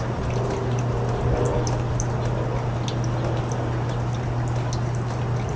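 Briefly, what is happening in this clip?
Steady rain falling, with scattered drips and light patter, over a constant low hum.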